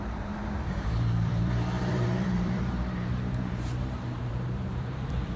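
Street traffic with a motor vehicle's engine running close by: a steady low engine hum that gets louder about half a second in and holds steady.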